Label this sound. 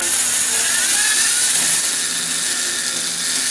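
toy motor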